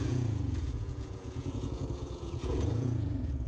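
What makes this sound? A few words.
ATV engine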